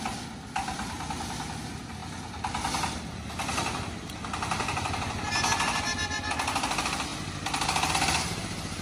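Engine of a self-propelled Nhật Tân rice thresher running on the throttle with a fast, even pulse while the machine is driven and pushed up onto the yard. Louder, higher surges come and go on top of it.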